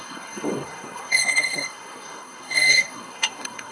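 Playground swing squeaking as it swings back and forth: a short, high, even-pitched squeak about every second and a half.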